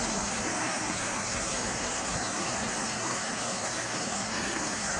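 Floodwater of a river in spate rushing past: a steady, loud, unbroken rush of water.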